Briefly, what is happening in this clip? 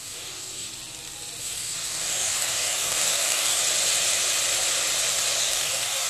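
Masala frying in oil in a steel pot, stirred with a perforated metal ladle that clicks against the pot now and then.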